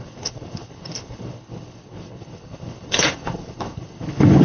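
A few faint clicks, a sharper click about two and a half seconds in, then from about four seconds in loud knocks and scrapes as bottles are handled and moved on a wooden desk close to the microphone.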